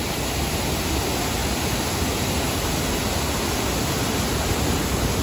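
Waterfall cascading over rocks close by: a steady, loud rush of white water with no letup.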